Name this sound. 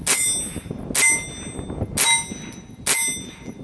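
rifle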